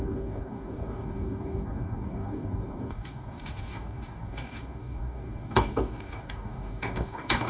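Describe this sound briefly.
Kitchenware knocking on a stainless steel counter.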